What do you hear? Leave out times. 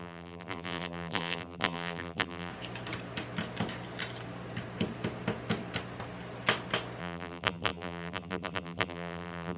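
Two steel spatulas tapping and scraping on a steel cold plate as chocolate pieces are chopped into an ice cream base.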